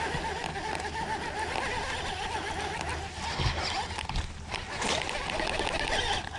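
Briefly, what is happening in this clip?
A baitcasting reel handled and worked by hand.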